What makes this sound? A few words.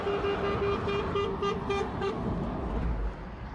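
truck horn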